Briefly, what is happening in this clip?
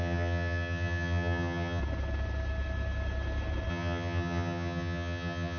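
Helicopter engine and rotor heard from inside the cabin.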